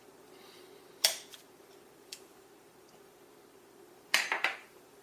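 Table knife clinking against a ceramic plate while scooping butter: one sharp clink about a second in, then a quick cluster of clinks about four seconds in as the knife is put down, over a faint steady hum.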